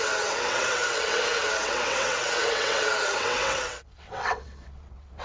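Angle grinder beveling the edge of a carbon steel plate. The motor's whine wavers up and down as the disc is worked along the edge, and the grinding stops abruptly about three and a half seconds in.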